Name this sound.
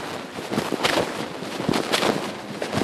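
fabric rustling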